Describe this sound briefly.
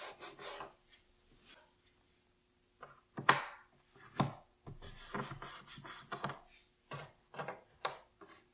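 Cardboard jigsaw puzzle pieces being handled: fingers slide and rub pieces across the board and press them into place, giving irregular soft clicks and scrapes with short pauses.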